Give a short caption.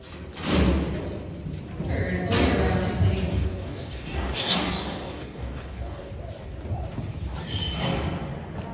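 Horses moving on arena dirt, with hoofbeats and scattered knocks, under people talking in the background.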